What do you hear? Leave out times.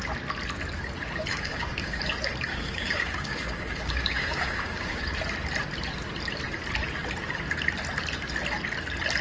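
Rain dripping and trickling steadily, with many small scattered ticks of drops.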